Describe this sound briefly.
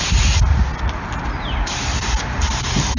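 Paint sprayer hissing in short bursts, about four of them, as a coat of olive drab paint is sprayed onto a steel M1 helmet.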